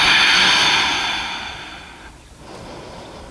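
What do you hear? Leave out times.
A woman breathing audibly close to the microphone.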